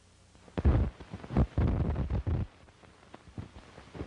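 Film soundtrack noise over the countdown leader: a click at the start, then about two seconds of loud crackling and thumping with a low rumble, thinning to scattered crackles.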